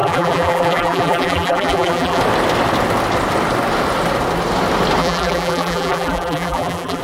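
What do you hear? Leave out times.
Automated tunnel car wash heard from inside the car: water spray and soapy cloth brushes scrubbing over the windshield and body, over the steady rumble of the wash machinery.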